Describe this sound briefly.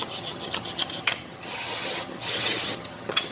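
A flat metal scraper rubbing and scraping oily grime off the underside of a Land Cruiser 40's transmission case, with a few sharp knocks. Several bursts of hiss from an aerosol cleaner can are sprayed onto the case, over a steady background hum.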